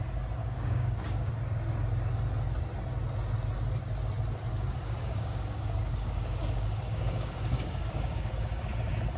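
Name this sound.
bulldozer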